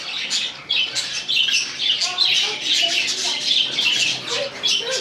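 Budgerigars chattering and warbling: a fast, unbroken stream of short squawks and chirps, with a few lower warbled notes.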